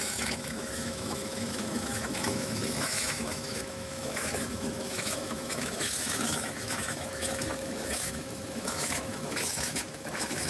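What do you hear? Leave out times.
Flow CNC waterjet with a Paser ECL Plus head cutting with garnet abrasive: a steady loud hiss with a constant tone and frequent irregular crackles and clicks.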